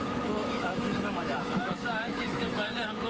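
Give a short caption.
Indistinct voices talking over the steady running noise of a train, heard inside the carriage.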